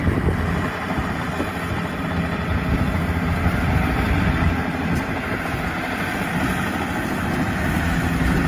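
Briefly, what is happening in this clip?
Yanmar 820 rice combine harvester running steadily as it cuts lodged rice, a constant engine drone with the machine's mechanical din, joined by the engine of a tracked grain-sack carrier nearby.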